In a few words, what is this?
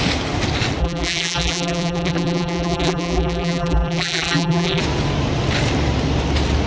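footsteps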